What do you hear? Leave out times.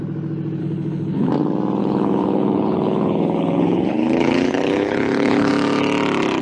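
Ford F-150 pickup engine revving as the truck drives and turns on beach sand.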